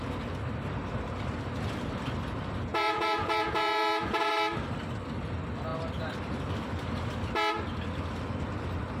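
Steady engine and road rumble inside a moving bus. About three seconds in, a loud multi-tone horn sounds a quick run of short toots for nearly two seconds, and it gives one more short toot about seven and a half seconds in.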